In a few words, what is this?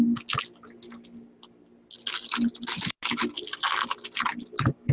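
card pack wrapper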